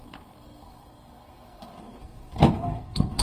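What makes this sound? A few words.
BMX bike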